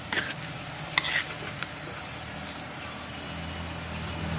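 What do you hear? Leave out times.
Bopis (minced pork lung and heart with diced vegetables) sizzling in a hot pan while it is stirred.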